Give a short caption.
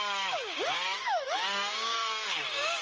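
DeWalt pneumatic right-angle grinder with a small sanding disc grinding the trimmed edge of a sheet-steel fender. Its whine drops in pitch again and again as the disc is pressed into the metal, and climbs back each time it eases off.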